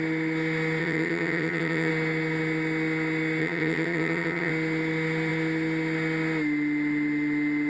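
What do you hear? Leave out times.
Motor and propeller of a radio-controlled model airplane in flight, running with a steady whine.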